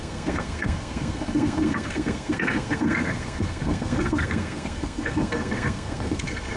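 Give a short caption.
Underwater, irregular clicks, taps and scratches of crabs' shells and claws on the wire mesh of a crab trap and its bait cage, heard through the camera housing, over a low murky water rumble.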